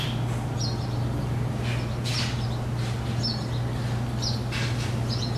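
Short high-pitched chirps repeating roughly once a second over a steady low hum.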